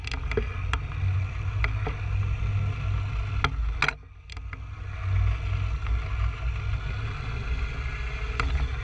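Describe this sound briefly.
Onboard sound of a Traxxas Stampede 2WD RC monster truck driving on pavement: heavy wind buffeting on the mounted GoPro's microphone over a faint electric-motor whine that rises and falls with speed, with tyre noise and scattered clicks.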